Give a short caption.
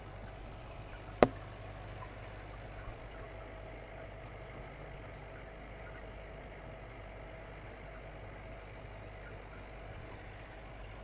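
Aquarium filter running faintly: a steady hum with a light trickle of water.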